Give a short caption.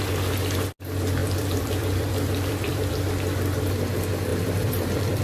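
Butter simmering in a kadhai as it clarifies into ghee: a steady bubbling and fine crackling from the frothing butter, over a low steady hum. This is the foaming stage, before the ghee turns clear.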